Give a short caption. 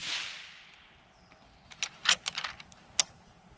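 A single shot from an FX Impact .30 PCP air rifle.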